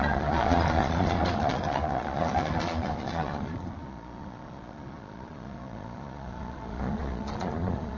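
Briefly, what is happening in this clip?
Hitachi EX120-3 12-ton tracked excavator running, its diesel engine and hydraulics working as it moves.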